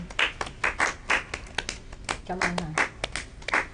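A small group of people clapping by hand, a sparse, uneven run of about three to four claps a second.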